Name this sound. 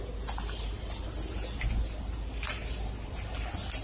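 squeeze tube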